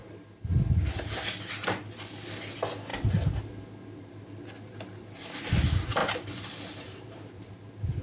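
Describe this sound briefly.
Pages of a thick illustrated book being turned by hand.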